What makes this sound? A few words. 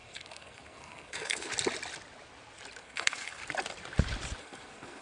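stream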